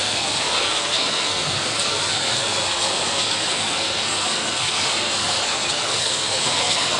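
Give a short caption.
Aluminium scrap X-ray sorting line running: a steady, dense machinery noise of conveyors and scrap pieces moving through the sorter.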